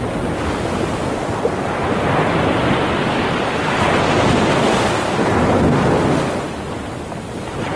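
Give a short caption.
Sea waves and surf, the noise of the water swelling and fading several times.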